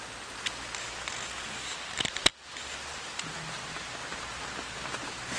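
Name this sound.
vegetable peeling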